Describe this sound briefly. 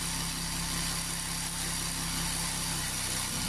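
Parkside 12V cordless reciprocating saw, mounted under a table as a precision saw, running steadily with its blade cutting through a workpiece.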